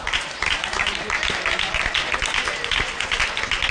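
Several people clapping their hands in quick, uneven claps, several a second.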